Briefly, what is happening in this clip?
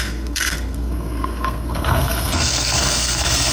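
A knife chopping raw chicken thighs on a wooden cutting board.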